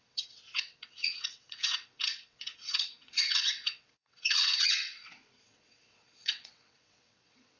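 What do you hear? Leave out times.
Old telephone transmitter mouthpiece being unscrewed by hand from its metal faceplate, its threads squeaking and rasping in about a dozen short turns.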